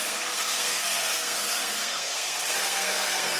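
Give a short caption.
Angle grinder grinding the steel of the Jeep's body-tub wheel well: a steady grinding hiss with a motor whine that wavers as it is pressed into the metal.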